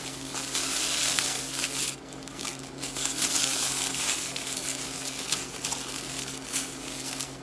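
Wrapping being handled and unwrapped by hand: an uneven rustling that swells and dips throughout, over a steady low hum.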